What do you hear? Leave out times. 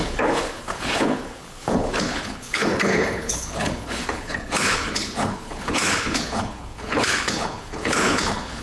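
Hands working on the metal engine parts around an old golf cart's air filter and carburetor: irregular knocks, clanks and scrapes, many in quick succession.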